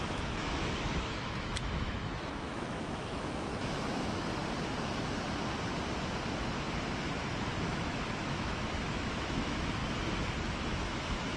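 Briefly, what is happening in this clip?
Steady rushing noise of falling and flowing water from a waterfall and river.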